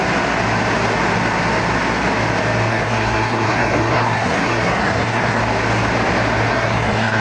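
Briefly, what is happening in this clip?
Corn flakes production line machinery running: a loud, steady mechanical din with a low hum underneath, from the rotating drum, motors and mesh conveyors.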